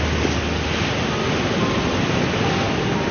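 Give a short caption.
Ocean surf breaking and washing up on a sandy beach, a steady rushing wash of waves.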